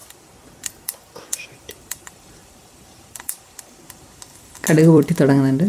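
Dried red chillies and whole seeds sputtering in hot oil in a small pan as a tempering: sparse, irregular pops and crackles. A voice speaks near the end.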